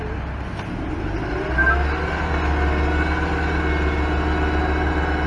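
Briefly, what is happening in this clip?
Heavy diesel engines of an asphalt paver and a dump truck unloading into it, running steadily.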